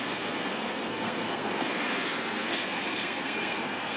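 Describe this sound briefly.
Container freight train's loaded wagons rolling past close by.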